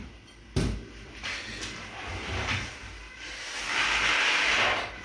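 A single sharp knock about half a second in, then a soft hiss that swells and fades near the end: kitchen handling sounds around a stockpot on the hob.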